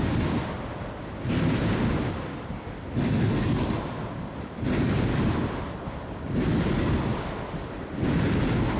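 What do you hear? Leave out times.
Freight train of tank cars rolling past close by: a steady rumble and rush of steel wheels on the rails.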